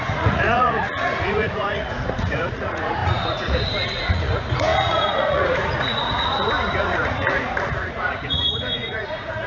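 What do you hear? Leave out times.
Indoor volleyball play in a large, echoing gym: the ball being struck in passes and hits, sneakers squeaking on the sport-court floor in short clusters, and players' voices.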